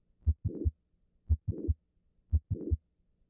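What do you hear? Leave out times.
Heart sounds of mitral valve prolapse heard through a stethoscope at the cardiac apex.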